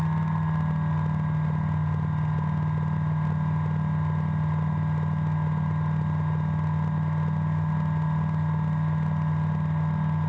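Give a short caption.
Breezer ultralight aircraft's engine and propeller running steadily in flight, a constant low drone.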